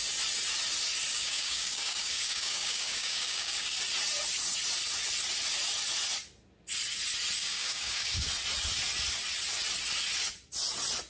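Compressed-air blow gun hissing as it blasts old glue residue out of a Husqvarna 272XP chainsaw's plastic recoil starter housing. One long blast stops about six and a half seconds in, a second blast lasts about four seconds, and a short burst comes near the end.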